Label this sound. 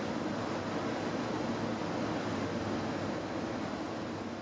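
water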